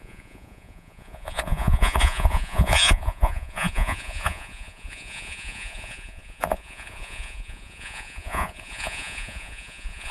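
Wind and choppy sea water on a handheld action camera's microphone held low over the waves, with a loud stretch of rough buffeting and handling bumps about a second in and one sharp knock later on.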